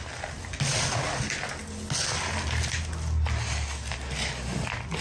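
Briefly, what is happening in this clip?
Irregular crunching and crinkling of dry chicken chatpate, a crisp puffed-rice snack.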